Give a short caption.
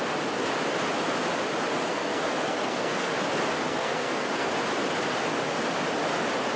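Steady rushing of whitewater as a small waterfall cascades over rock ledges.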